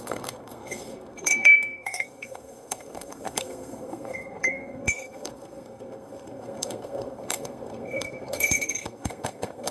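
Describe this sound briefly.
Ceramic coffee mug and tableware clinking on a table.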